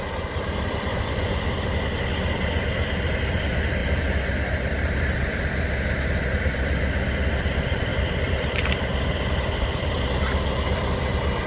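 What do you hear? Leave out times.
Heavy diesel tow-truck engines running steadily with a low rumble.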